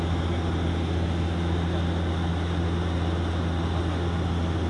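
Steady cabin drone of a De Havilland Canada Dash 8 Q400's Pratt & Whitney PW150A turboprops and six-bladed propellers in flight, heard inside the cabin beside the propeller: an even, unbroken hum with a strong low tone.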